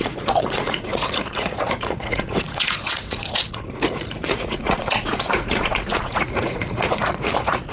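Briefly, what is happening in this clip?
Close-miked chewing and biting of Korean blood sausage (sundae), a steady run of short sharp mouth clicks.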